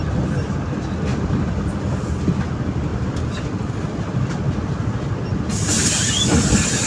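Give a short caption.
PAZ 4234 bus's diesel engine and cabin rumble as the bus drives along, heard from inside.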